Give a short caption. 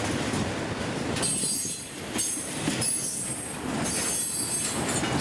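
Double-stack intermodal freight train's well cars rolling past, a steady rumble of wheels on rail, with high-pitched wheel squeal coming and going several times.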